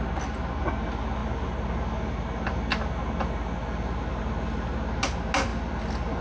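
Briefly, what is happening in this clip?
Scattered light metal clicks and knocks as a Honda GX160 engine's fuel tank and sheet-metal shroud are gripped and shifted by hand.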